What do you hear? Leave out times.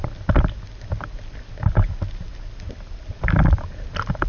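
Muffled underwater sound picked up by a submerged action camera.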